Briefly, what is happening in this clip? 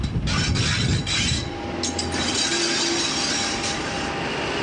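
A Class 50 diesel locomotive, its English Electric engine running, passes close by on the adjacent track with a heavy rumble of engine and wheels.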